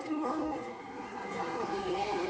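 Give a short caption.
GE diesel locomotives at the head of a loaded CSX coal train approaching and growing steadily louder.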